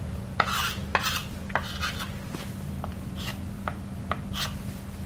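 Chalk on a chalkboard: about ten faint taps and short scratchy strokes as lines and letters are drawn, over a low steady hum.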